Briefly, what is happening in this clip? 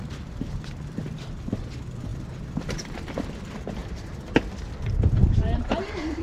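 Mountain bike rolling downhill over stone paving.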